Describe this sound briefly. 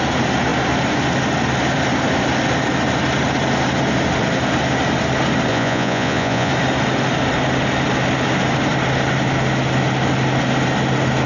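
Rice combine harvester engine and threshing machinery running steadily while cutting.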